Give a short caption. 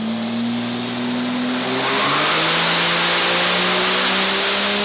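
Built Cummins diesel in a Dodge Ram pickup making a pull on a chassis dyno. The engine note climbs in steps.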